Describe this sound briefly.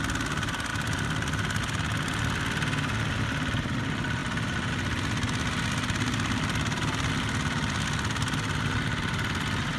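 Diesel engines of two-wheel walking tractors running steadily under load with a low chugging beat, hauling trailers of rice sacks across the field.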